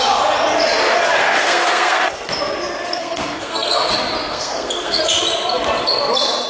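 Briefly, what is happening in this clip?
Basketball game in a large sports hall: a ball bouncing, sneakers squeaking on the wooden court, and players calling out.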